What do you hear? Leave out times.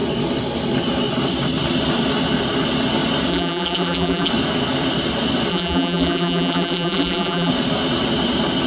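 Handheld torch flame hissing steadily as it is passed slowly over wet acrylic paint to raise silicone cells.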